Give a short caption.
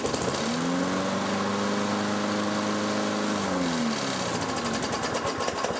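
Briggs & Stratton single-cylinder lawn mower engine running loud, rising in pitch, holding.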